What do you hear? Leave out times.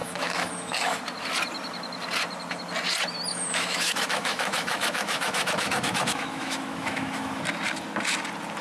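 Frottage rubbing.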